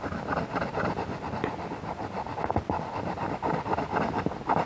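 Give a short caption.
Coloured pencil scratching on paper in rapid back-and-forth shading strokes. A few sharp ticks are heard over it.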